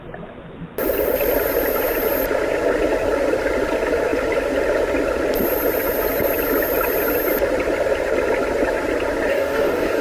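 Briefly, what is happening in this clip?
Muffled underwater ambience picked up by an action camera in its waterproof housing.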